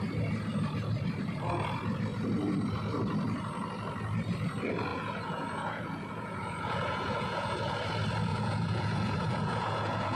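Farm tractor engine running steadily, a low drone that gets a little louder in the second half.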